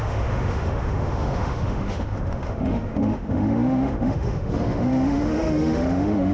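TM 300 two-stroke motocross bike engine being ridden hard: revs drop off and break up briefly about two to three seconds in, then the engine pulls steadily at high revs with the pitch wavering.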